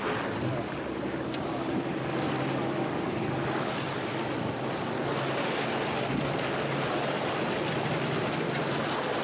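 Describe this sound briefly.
Boat engine running steadily as the boat moves through the water, with water rushing and splashing in the wake and wind buffeting the microphone.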